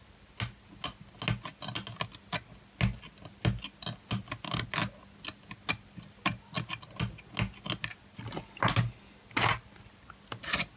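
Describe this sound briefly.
Steel tweezers scraping and tapping at the contacts on a Sony WM-FX811 cassette Walkman's circuit board.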